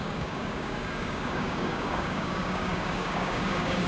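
Diesel train drawing near, a steady engine hum over rail noise that grows louder toward the end.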